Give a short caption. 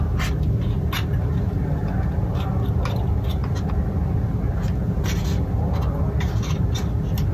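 Light, scattered clicks and rubbing from wooden model-aircraft parts, a plywood leading edge, being handled and fitted on a building board, over a steady low hum.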